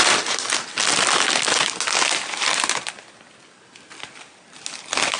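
A foil crisp packet crinkling as it is handled, in several loud bursts, with a quiet spell of about a second and a half before it starts again near the end.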